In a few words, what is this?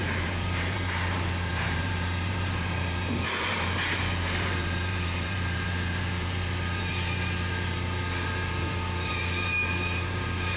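machine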